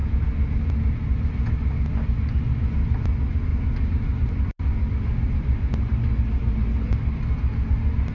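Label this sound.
rumble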